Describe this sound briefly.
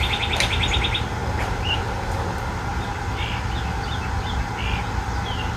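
Birds chirping: short falling calls and a rapid trill over a faint steady low hum.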